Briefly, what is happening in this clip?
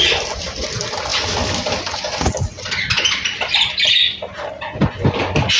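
Budgerigars calling in bursts of harsh, squawking chatter, with quieter gaps in between.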